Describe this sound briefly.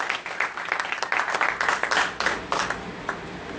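Congregation applauding, with a few sharp individual claps standing out from the rest.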